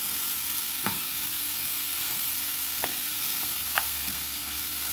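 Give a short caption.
Beef liver and green onion sizzling in oil in a skillet, with a steady hiss, while a plastic spoon stirs them, tapping and scraping the pan a few times.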